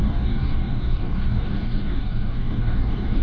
Shalun Line, Guiren District - In the train compartment
from Shalun Station to Chang Jung Christian University Station
Guiren District, Tainan City, Taiwan